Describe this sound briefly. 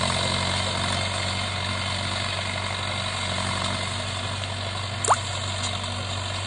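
Mahindra Yuvo tractor's diesel engine running steadily while it drives a 7-foot rotavator through hard soil.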